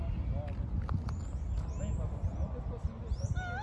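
Wind rumbling on the microphone outdoors, with small birds chirping now and then. A louder wavering call rises and falls twice near the end.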